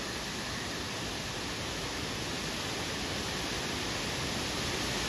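Rushing water of a river pouring down a small waterfall: a steady, unbroken noise of falling water.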